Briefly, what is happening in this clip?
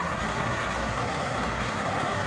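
Fire engine running close by.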